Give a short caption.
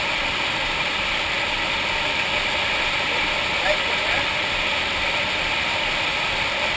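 Steady rush of river water pouring over rocks and a small waterfall in a narrow stone gorge, an even hiss that does not let up.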